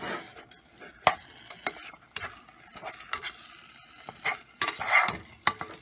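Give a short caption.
Slotted metal spatula stirring ground-meat filling in a metal pot, scraping and knocking against the pot in irregular clicks, over the sizzle of the meat frying.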